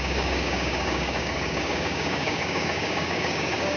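Kubota rice combine harvester running while it cuts, a steady, loud drone of engine and machinery, with a low hum underneath that fades out about halfway through.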